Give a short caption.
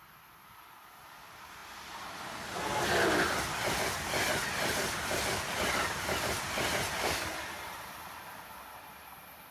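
Amtrak passenger train of Amfleet coaches passing through the station fast. A rush builds as it approaches.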